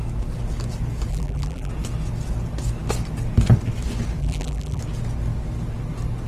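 Trading cards being handled: faint scattered clicks and slides as the stack is flipped through, then a sharp double thump about three and a half seconds in as the stack is set down on the table, over a steady low hum.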